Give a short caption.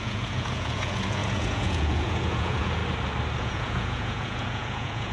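Strong wind buffeting the microphone, a rumbling rush that builds gradually in strength.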